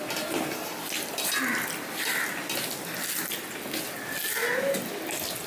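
Wet squishing and clicking of a bare hand kneading rice with curry on a steel plate, in short irregular bursts about once or twice a second.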